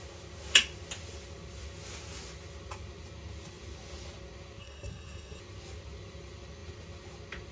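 Steady low hum of the booth's air-conditioning in a small room, with a sharp click about half a second in as a clothes hanger meets a metal wall hook, and a couple of fainter clicks later.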